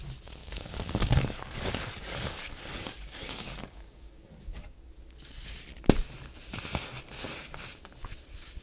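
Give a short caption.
Cups of pressed baking soda crushed and crumbled between the fingers: dense crunching and crackling with sharp snaps, broken by a few short pauses.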